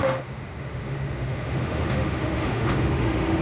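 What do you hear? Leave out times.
A steel cooking pot of water set down on a stove's burner grate: two metal clanks close together.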